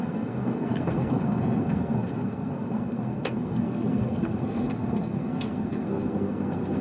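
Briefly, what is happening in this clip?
Car engine and road noise heard from inside the cabin while driving, a steady low hum with a few faint clicks.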